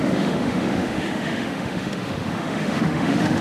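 Steady wind noise on the microphone, with the wash of ocean surf.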